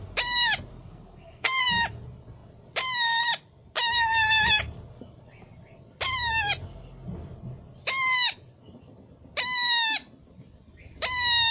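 Baby parrot calling: eight loud, harsh calls spaced a second or two apart, each dropping sharply in pitch at its start and then holding steady for about half a second.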